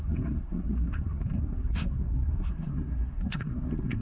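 A metal spoon clinking and scraping in a plastic soup cup: a few sharp clicks, the last ones as the spoon stirs near the end, over a steady low rumble inside a car.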